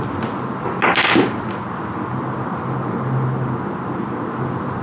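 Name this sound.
drawing on paper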